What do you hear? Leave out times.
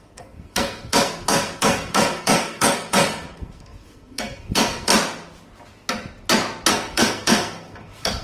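Hand hammer striking a chisel held against red-hot rebar in a vise, metal on metal, chiselling detail into a forged dragon head.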